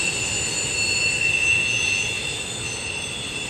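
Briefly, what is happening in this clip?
Freight cars of a mixed freight train rolling past, their wheels rumbling on the rails.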